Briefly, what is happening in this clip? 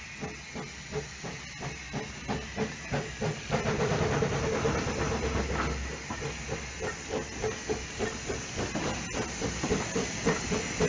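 Hunslet 0-4-2 narrow-gauge steam locomotive starting away.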